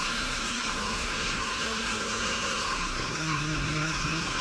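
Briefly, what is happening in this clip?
Race car engine heard from inside the cabin, driven hard on a dirt track over a constant rush of noise.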